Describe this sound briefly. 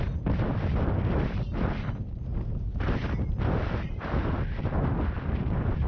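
Heavy wind buffeting on a rider-worn camera's microphone at a gallop, over the uneven thud of the horse's hoofbeats.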